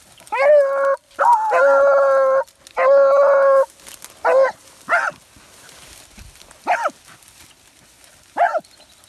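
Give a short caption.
Scent hounds giving mouth on a trail.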